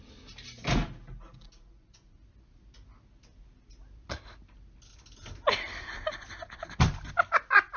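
A loud knock about a second in, as from an object bumped by a cat, then scattered clicks and another sharp thud, with a quick run of short pitched sounds near the end.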